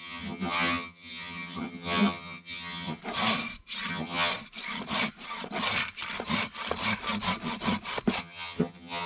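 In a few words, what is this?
hand saw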